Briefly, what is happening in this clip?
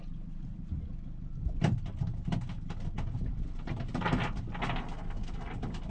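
Steady low rumble on a small boat at sea, with scattered knocks, clatter and rustling of fishing tackle as a mackerel is brought in on feathers and landed.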